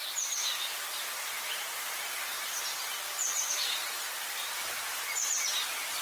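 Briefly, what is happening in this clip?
Birdsong ambience.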